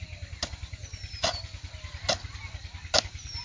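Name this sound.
hoe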